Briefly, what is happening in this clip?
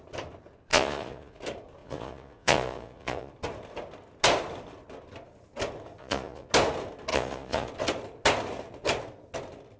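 Steel shed channel being tapped down over the snap-tight lugs along the edge of a corrugated steel roof sheet to lock it on.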